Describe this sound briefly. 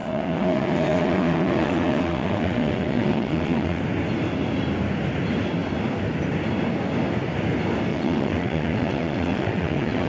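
Siemens Taurus electric locomotive and a long freight train of flat wagons passing close by.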